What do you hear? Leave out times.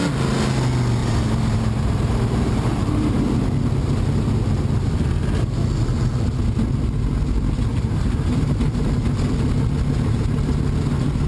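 V8 engine of a dirt-track modified stock car heard from inside the cockpit, running loud and steady under way.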